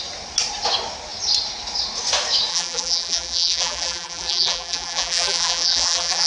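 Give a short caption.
Scraping, rubbing and light metallic clinks as worn drum brake shoes and their spring hardware are handled and wiped with a rag.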